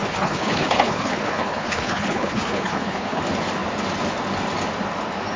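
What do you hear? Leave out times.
Cabin sound of a moving Scania K230UB Omnilink single-deck bus.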